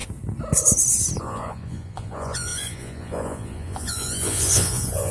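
A young kitten giving a few short, high mews that dip in pitch, one after another, with brief rustling between them.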